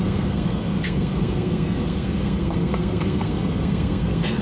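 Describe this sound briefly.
Steady low cabin rumble of an Airbus A320-271N taxiing on the ground, its Pratt & Whitney PW1100G geared turbofans at taxi idle.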